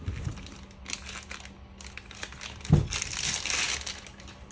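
Plastic parts bag crinkling as it is opened and handled, with scattered small clicks and one louder knock about three seconds in.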